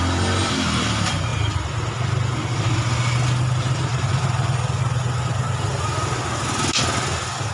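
A motor engine running, its pitch falling over the first second, then settling into a steady low drone. There is a sharp click about seven seconds in.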